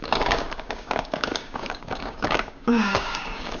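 Hands rummaging in a clear plastic zip pouch of nail-care items: the plastic crinkles and the small bottles and tools inside click and knock together in quick irregular bursts.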